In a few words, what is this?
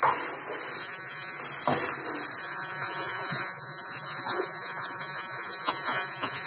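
frying pan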